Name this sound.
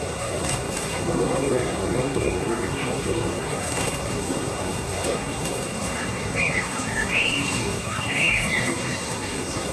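bird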